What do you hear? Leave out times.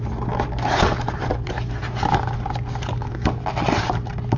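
Cardboard blaster box being opened and handled: the box is rustled and scraped as the inner tray of card packs slides out, with scattered sharp clicks and taps.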